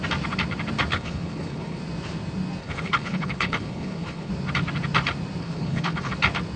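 Makeup-removing wipe rubbed over the skin of the face and eyelid: faint scratchy, clicky rubbing in short clusters of strokes, repeated about every second, over a steady low room hum.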